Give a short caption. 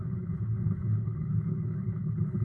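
Steady low rumble of wind on the microphone and tyre noise from a Sondors electric fat bike riding over rough, potholed asphalt.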